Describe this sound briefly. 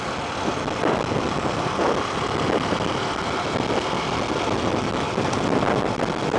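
Wind rushing over the microphone of a camera riding in a road bike race, with steady road and tyre noise and scattered sharp knocks from bumps.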